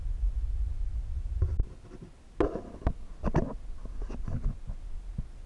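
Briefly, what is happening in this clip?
Muffled underwater sound picked up by a mini dash cam submerged in bathwater.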